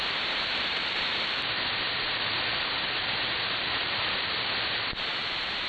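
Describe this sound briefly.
Shortwave receiver static: steady hiss of band noise on 9920 kHz in SAM mode.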